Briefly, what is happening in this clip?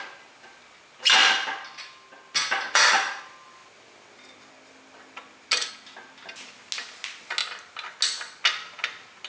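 Metal clinks and knocks of a Shimano Tiagra Hollowtech II crank arm being fitted onto its splined spindle. A few loud, ringing knocks come first.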